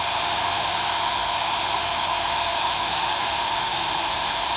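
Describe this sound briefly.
Small electric drill's motor running with a steady high whine.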